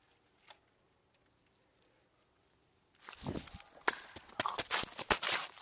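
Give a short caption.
A sudden scuffle with the handheld camera knocked about and swung toward the ground.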